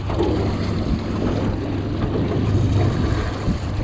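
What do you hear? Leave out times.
Wind buffeting the microphone and choppy sea washing against a small boat's hull, over a steady low hum.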